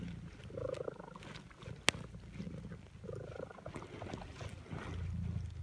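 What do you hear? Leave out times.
Calico cat purring while dozing.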